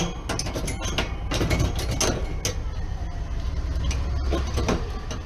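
Irregular clicks and taps of an African grey parrot's beak and claws against its wire cage as it climbs and moves about.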